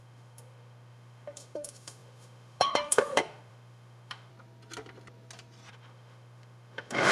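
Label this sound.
food processor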